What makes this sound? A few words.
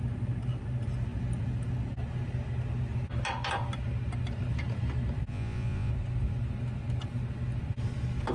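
power ratchet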